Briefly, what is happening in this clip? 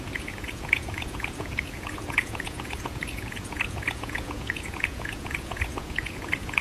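Cat lapping water from the mouth of a plastic water bottle.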